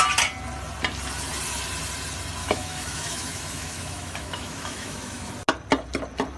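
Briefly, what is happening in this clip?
Tomato masala sizzling in a metal pot while a spoon stirs it, with an occasional clink.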